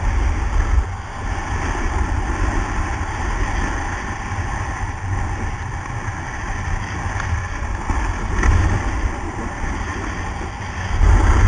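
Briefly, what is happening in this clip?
Wind buffeting a GoPro Hero's microphone during a downhill run on a groomed ski slope, with the hiss and scrape of edges sliding over packed snow.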